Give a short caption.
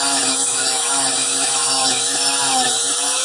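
Angle grinder fitted with a coarse 24-grit carbide disc grinding down the rough chainsaw-cut face of a wooden plank. A continuous motor whine that wavers slightly in pitch as the disc bears on the wood.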